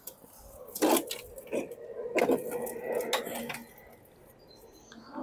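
A Toro Recycler push mower being tipped over onto its side on concrete: a few sharp knocks and clattering rattles of the deck and loose parts, the loudest about a second in and about two and a half seconds in, settling by about four seconds.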